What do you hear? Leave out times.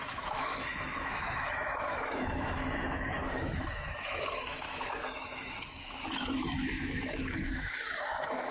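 Wind buffeting a rider-mounted camera's microphone in uneven gusts, over the rolling noise of a mountain bike on a dirt trail.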